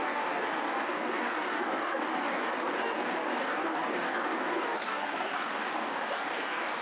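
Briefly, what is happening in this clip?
A shallow creek flowing over rocks: a steady, even rushing of water.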